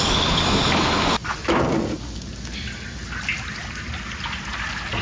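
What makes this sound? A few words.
blowtorch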